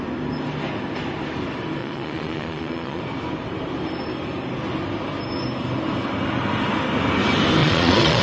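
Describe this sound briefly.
Stainless-steel peanut powder grinding machine running with a steady low hum.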